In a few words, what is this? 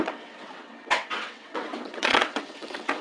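debris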